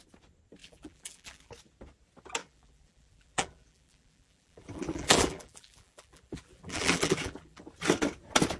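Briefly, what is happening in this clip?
DeWalt planer on its wheeled mobile base being rolled and shoved along, the casters rumbling over the floor, with repeated clunks and knocks.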